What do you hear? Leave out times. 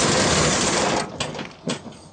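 Kubota D1005 three-cylinder diesel engine being started with the key.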